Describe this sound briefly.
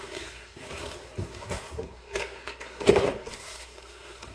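Rustling of plastic and padded-envelope packaging as small packages are picked up and moved around, with a few light knocks.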